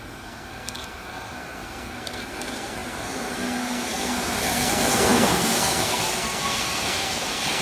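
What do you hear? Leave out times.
Container freight train hauled by an EF64 electric locomotive approaching and passing along the platform.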